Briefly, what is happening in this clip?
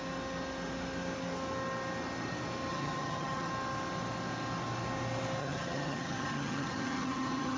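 Mitsubishi SC40CNC CNC gear shaper running.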